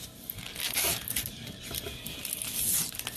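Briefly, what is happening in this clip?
Packaging rustling and crinkling as it is handled, in scattered short crackles, most likely the packet of pearl buttons.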